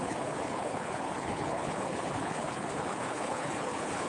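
Rain falling steadily on a tent canopy, an even hiss with no breaks.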